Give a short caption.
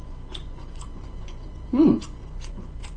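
Close-miked chewing and biting.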